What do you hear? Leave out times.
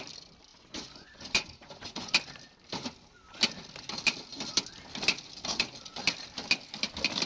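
Hand-pushed wheel seed planter (token yantra) rolling over dry soil, its seed drum and spiked wheel clicking and rattling.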